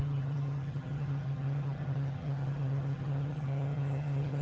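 A steady low hum of a running motor, unchanging in pitch and level.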